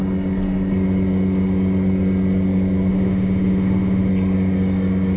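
Steady low electrical hum with several even pitches over a faint hiss, unchanging throughout: background noise of the recording setup.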